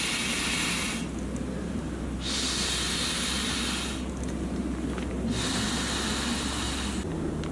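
Long breaths blown by mouth into the valve of a Therm-a-Rest Venture inflatable sleeping mat: three airy blows of a bit over a second each, with short pauses for breath between.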